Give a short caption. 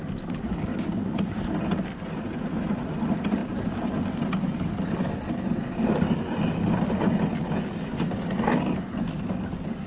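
Dog sled running over a packed snow trail behind a husky team: a steady, noisy low rumble from the runners, with wind on the microphone and a few light knocks from the sled.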